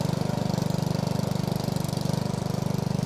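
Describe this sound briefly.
Lawn tractor engine running steadily as it tows a loaded trailer away, the sound slowly fading as it drives off.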